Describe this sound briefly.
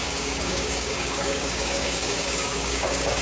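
Red snapper, striped bass and French fries deep-frying in hot oil in two skillets, a steady sizzling hiss.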